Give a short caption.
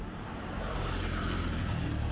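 A motor vehicle passing close by on a street.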